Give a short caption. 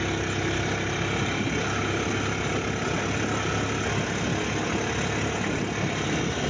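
Motorcycle engine of a sidecar tricycle running under way.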